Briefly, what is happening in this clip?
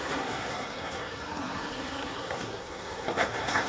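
Caterpillar excavator's diesel engine running steadily.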